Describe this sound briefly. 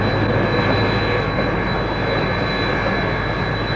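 Steam locomotive 934 and its carriages arriving slowly, a steady rumble with no beat that grows louder as the engine draws close.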